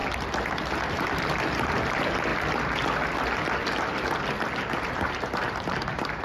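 An audience applauding: many hands clapping in a dense patter that starts abruptly, holds steady, then thins out near the end.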